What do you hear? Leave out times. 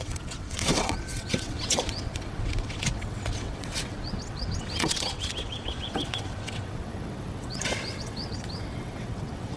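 Kitchen knife cutting an onion on a thick wooden board: irregular sharp knocks of the blade on the wood.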